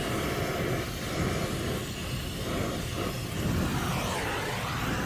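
Oxy-acetylene brazing torch flame hissing steadily while it heats a copper refrigerant line joint for silver brazing.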